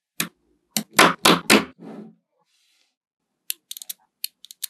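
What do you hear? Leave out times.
Small magnetic balls clicking and snapping together in quick clusters of sharp clicks as they are handled and pressed into place, with softer rustling and rattling between the clusters.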